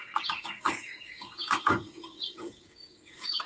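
Rustling and clattering as the metal poles and netting laid over a wooden pallet compost bin are handled and lifted, with one sharp knock about one and a half seconds in. Birds chirp faintly in the background.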